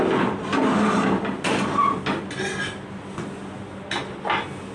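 Metal spatula scraping and clinking against a flat tawa as a naan is turned over: a handful of short scrapes and sharp clicks, the loudest about one and a half seconds in, with only a few light taps near the end.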